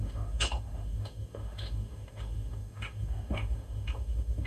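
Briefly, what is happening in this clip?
Close-miked eating sounds from a man eating rice and egg curry by hand.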